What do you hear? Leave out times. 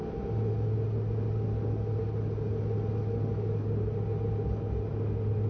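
Running noise inside a Pendolino train's passenger cabin at speed: a steady rumble of wheels on rails under a constant mid-pitched drone.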